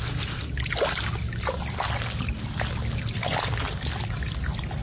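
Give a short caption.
Shallow stream water trickling, with irregular splashes and clicks as lettuce leaves are swished and rinsed in it by hand.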